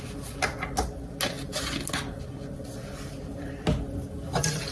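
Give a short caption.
Scattered small clicks and knocks of kitchen utensils.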